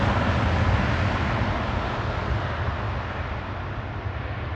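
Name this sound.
jet airliner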